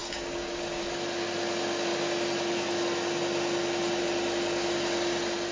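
Workzone benchtop disc sander running steadily while the bandsaw-cut edge of a 3 mm aluminium plate is sanded smooth: one steady tone over an even hiss.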